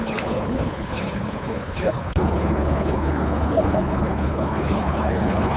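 Outdoor background sound with faint voices. About two seconds in it changes abruptly to a steady low hum, like a running engine or motor.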